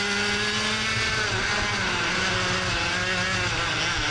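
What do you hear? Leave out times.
IAME Leopard 125 cc two-stroke kart engine running hard under racing load.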